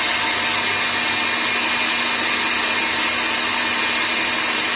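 KitchenAid stand mixer running at high speed, its wire whisk beating Italian meringue just after the hot sugar syrup has been worked in: a steady motor hum with a hiss.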